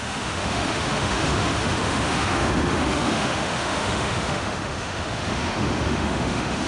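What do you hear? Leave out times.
Small waves breaking and washing up on a sandy beach.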